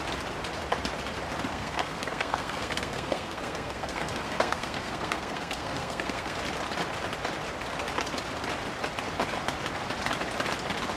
Soundscapes > Other
Rain under Roof ZoomF3 RodeNTG5 32bitFloat 250423 003 Tr2
Recording of Rain that drops on a plastic foil - very distinctive noise. Record under a glass roof. Zoom F3 Rode NTG5